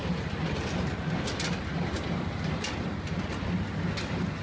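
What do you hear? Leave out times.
Tractor engine and a Welger AP 630 small square baler running together while baling hay: a steady engine drone under the baler's rhythmic working beat, with scattered sharp clicks and knocks from the machinery.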